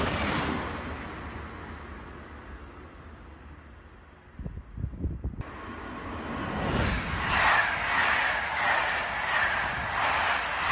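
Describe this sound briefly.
Trains passing through a station.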